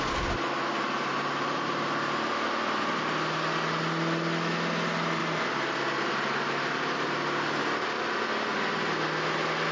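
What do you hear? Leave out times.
GMC L5P Duramax 6.6-litre V8 turbodiesel with compound turbochargers running on a chassis dyno, the rear wheels spinning on the rollers.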